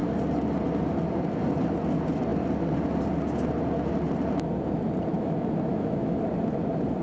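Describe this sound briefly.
Steady cabin noise of an Airbus A320 at cruise, heard from inside the cabin: a constant rush of air with a low hum from its CFM56-5B engines under it.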